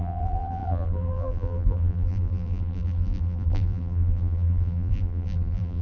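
A chicken calling: one drawn-out note for about a second, then a few short falling clucks. A steady low rumble and scattered light ticks run underneath.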